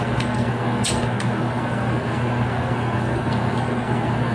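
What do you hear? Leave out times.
Steady low mechanical hum, like a room's ventilation or air-conditioning unit.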